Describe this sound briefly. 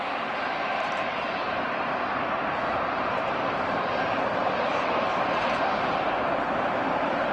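Boeing 777 airliner's twin jet engines running as it taxis and turns onto the runway to line up for takeoff: a steady jet noise that grows slowly louder.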